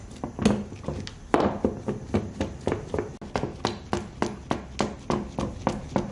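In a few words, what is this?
knocking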